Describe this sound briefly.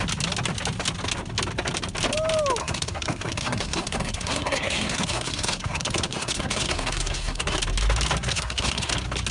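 Hail pelting a car's roof and windshield, a dense steady rattle of tiny impacts heard from inside the car.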